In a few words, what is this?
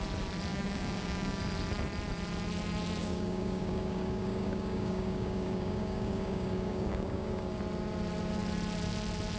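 drone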